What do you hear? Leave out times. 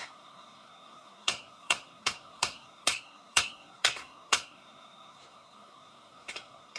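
Hand hammer striking a red-hot steel blade on an anvil, forging it flat.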